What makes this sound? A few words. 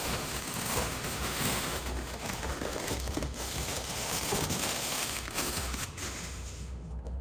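aluminium foil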